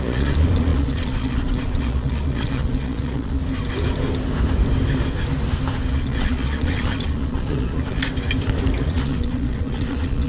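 Steady drone of a ship's machinery with a constant low hum, with wind buffeting the microphone. A few light clicks come in the second half.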